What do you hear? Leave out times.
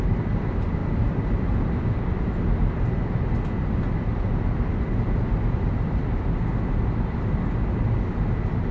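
JR East E7 series Shinkansen heard from inside a passenger car while running: a loud, steady rumble of wheels and running gear, with a faint steady high tone above it.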